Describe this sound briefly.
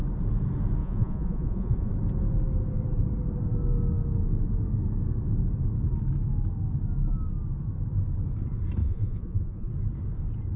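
Road and tyre rumble heard inside the cabin of a Peugeot e-2008 electric car driving at city speeds, with the faint whine of its electric motor sliding up and down in pitch as it speeds up and slows.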